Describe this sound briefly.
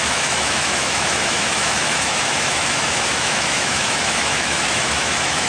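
Steady heavy rain falling on a street.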